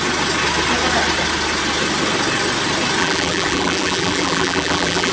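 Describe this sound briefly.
Engine of a truck-mounted crane running steadily while the crane holds a lifted light truck, with a low hum that swells and fades a few times.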